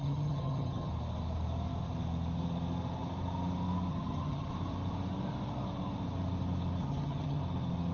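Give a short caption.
Cummins M11E diesel engine of a 1996 NovaBUS RTS-06 city bus, with its Allison VR-731RH automatic transmission, running steadily.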